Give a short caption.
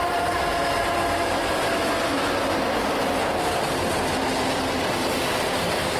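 CSX freight train passing.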